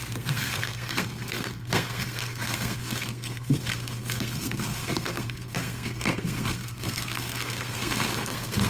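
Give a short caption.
Bubble wrap and plastic packing film being handled and pulled out of a cardboard box, crinkling continuously with many sharp, irregular crackles.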